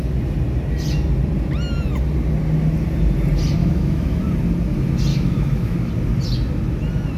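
Newborn kitten mewing: one clear rising-and-falling mew about one and a half seconds in and a fainter one near the end, over a steady low rumble.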